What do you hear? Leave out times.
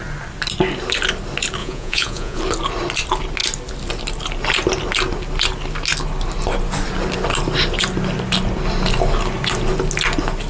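Close-up mouth sounds of a person eating rice and fish curry: wet chewing with frequent lip smacks and sharp little clicks.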